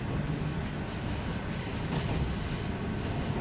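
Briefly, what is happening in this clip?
Diesel railcar running steadily along the track, with a constant engine drone and the clatter of wheels over the rails.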